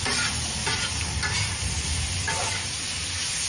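Thin-sliced ribeye sizzling steadily on a hot Blackstone flat-top griddle, with a metal spatula scraping and clacking against the steel plate a few times as the meat is tossed.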